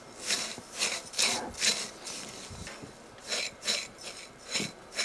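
Silicone spatula scraping and stirring a dry, crumbly feuilletine mixture in a glass bowl: a run of short rasping strokes, a brief pause midway, then quicker strokes.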